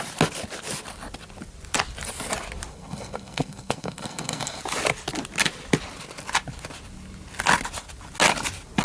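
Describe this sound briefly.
A small knife slitting the packing tape on a cardboard box in short, scratchy cuts.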